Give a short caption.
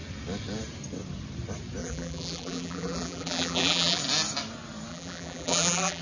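A Yamaha YZ85's two-stroke single-cylinder engine revving up and down as the bike is ridden over a dirt track, its pitch rising and dropping repeatedly through throttle and gear changes.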